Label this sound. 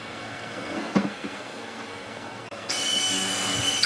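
drill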